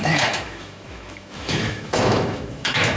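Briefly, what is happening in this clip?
Steel cabinet doors being unlatched and swung open.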